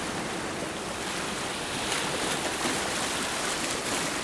Plage du Pont, Saint-Malo, France - pont's beach
Field recording of the waves on the rocks taken with H4n in stereo mode.
Taken from the rocks, close to the sea.
Nice weather, no wind.
Seagulls.
23 December 2016, 09:22